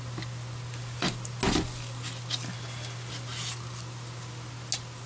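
Plastic measuring jugs knocking against a stainless steel worktop as they are handled and set down: two sharp knocks close together about one and a half seconds in, then a couple of lighter taps, over a faint steady low hum.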